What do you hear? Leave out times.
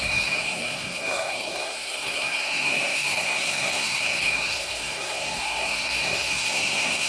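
Handheld power sander running against the bare steel of a welded quarter panel, with a steady high whine that swells and eases as it is pressed and moved over the metal. This is sanding down the repaired panel to prepare it for bodywork.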